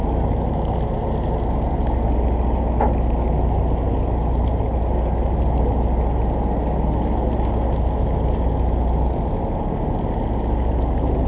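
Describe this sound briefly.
Steady low rumble of the fishing boat's engine running at idle, with wind and water noise.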